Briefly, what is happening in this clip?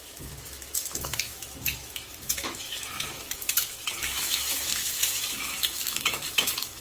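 Egg frying in oil on a black iron tawa: steady sizzling dotted with sharp crackles and pops.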